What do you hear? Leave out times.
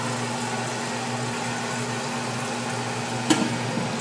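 A 1958 Standard compact toilet flushing.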